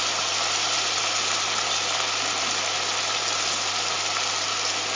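Chicken breast pieces and onion frying in a stainless steel pot: a steady, soft sizzle with no stirring.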